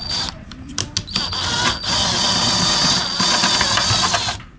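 FERM 20 V cordless drill drilling out a number-plate rivet: a short burst, then a steady run of about three seconds with a high motor whine, stopping about four and a half seconds in.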